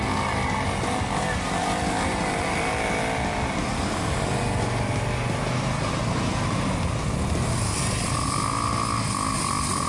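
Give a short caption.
Quad bike (ATV) engine revving hard, its pitch rising and falling with the throttle.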